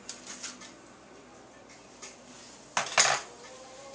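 Dishes clattering in a kitchen: one sharp, loud clatter about three seconds in, after a few seconds of quieter handling noise.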